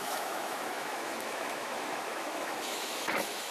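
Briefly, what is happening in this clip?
Steady rushing of a river's flowing water.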